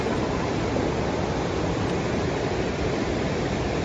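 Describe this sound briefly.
A metal spoon clinks a few times against a metal camping pot.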